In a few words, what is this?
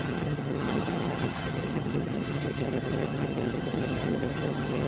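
jet engine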